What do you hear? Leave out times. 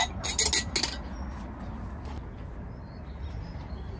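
Hard objects clinking and knocking together as they are handled, in two short clusters.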